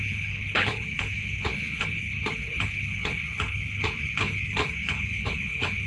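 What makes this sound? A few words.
clicks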